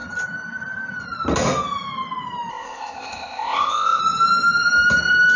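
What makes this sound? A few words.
siren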